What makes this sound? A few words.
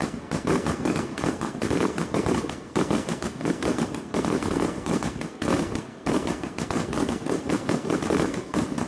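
firework cake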